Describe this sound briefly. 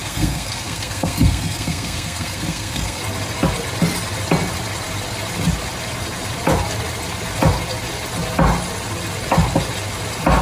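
Chicken pieces frying in oil in a pan.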